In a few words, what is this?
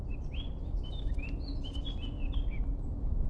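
bird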